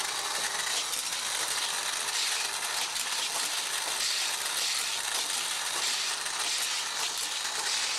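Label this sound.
toy race track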